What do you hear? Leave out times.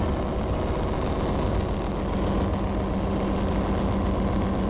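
Large diesel engine in a ship's engine room running steadily: a loud, continuous machinery drone with a steady hum.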